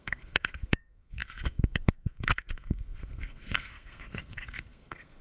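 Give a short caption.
Handling noise from a hand-held phone: scratching, scraping and irregular sharp clicks and knocks as the phone is moved and gripped.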